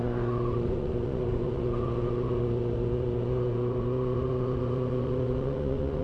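Kawasaki ZX-10R's inline-four engine running steadily under way, its note rising slowly and evenly.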